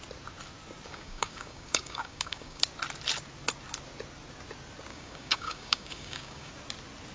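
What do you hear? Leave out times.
A person biting and chewing grilled snake meat close to the microphone: many sharp wet clicks and smacks.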